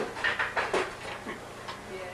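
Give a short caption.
Indistinct voices of people around a table.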